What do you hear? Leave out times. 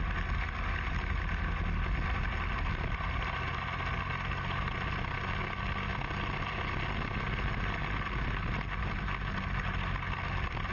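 Kart engine running hard on track, heard close to its exhaust silencer, its note swelling and easing repeatedly as the throttle is opened and lifted through the corners.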